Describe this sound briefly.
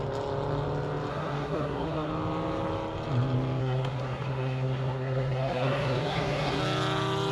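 Mazda Miata race car's four-cylinder engine heard from inside the cockpit, revving up and dropping back again and again as the driver accelerates, shifts and lifts for corners. Several bursts of hiss rise over the engine along the way.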